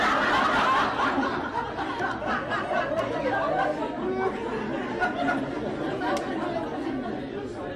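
Audience in a meeting hall laughing and chattering together, loudest at the start and slowly dying down.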